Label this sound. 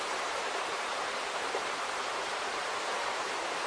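running water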